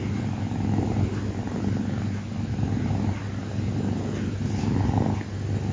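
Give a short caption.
Kitten purring steadily at close range.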